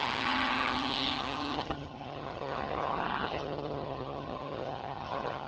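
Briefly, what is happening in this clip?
Drift car with a turbocharged V12 engine sliding on track.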